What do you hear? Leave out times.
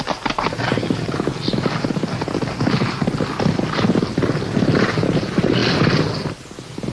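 A single horse galloping over dry ground: rapid, continuous hoofbeats.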